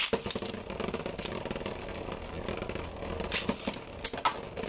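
Two Beyblade Burst spinning tops, one of them 3D-printed, launched into a clear plastic stadium, then spinning and grinding across its floor with a steady rattling whir. They clash with several sharp clacks in the last second and a half.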